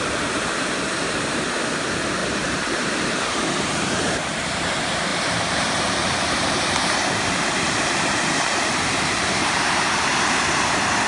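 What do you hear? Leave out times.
Steady wash of ocean surf breaking on a sandy beach, with some wind on the microphone.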